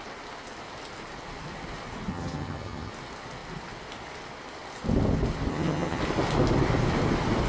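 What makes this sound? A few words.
thunderstorm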